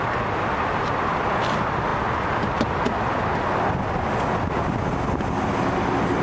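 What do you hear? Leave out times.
Plastic protection cover (vapor barrier) of a car's inner door rustling continuously as it is pulled away from its black glue and butyl tape.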